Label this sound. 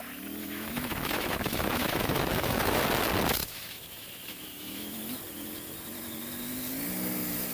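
motorcycle engine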